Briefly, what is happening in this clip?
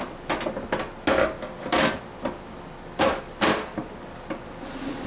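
Steel side panel of a desktop computer case knocking and scraping against the chassis as it is set on and slid into place. It makes a string of sharp, irregular clicks and clanks.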